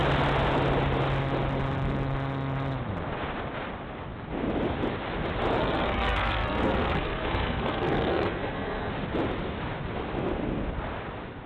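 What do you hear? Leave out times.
Wind rushing over a wing-mounted camera on a delta-wing RC plane in flight, with the plane's pusher propeller motor droning along.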